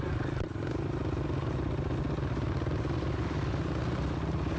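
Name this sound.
dirt bike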